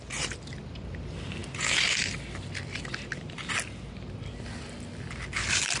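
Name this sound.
tortoise eating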